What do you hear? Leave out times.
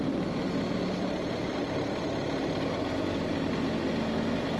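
BMW GS Adventure motorcycle engine running under way over a steady rushing noise.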